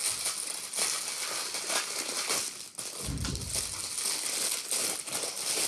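Clear plastic wrapper crinkling and crackling as it is handled and pulled off a popsicle-shaped pop-it fidget toy, with a soft low thump about three seconds in.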